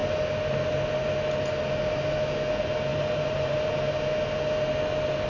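Steady fan-like hum and hiss with a constant mid-pitched tone underneath, and a faint click about one and a half seconds in.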